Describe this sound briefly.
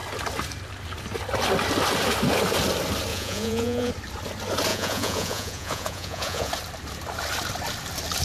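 Fish thrashing and splashing at the water's surface inside a cast net as it is hauled up beside a wooden boat.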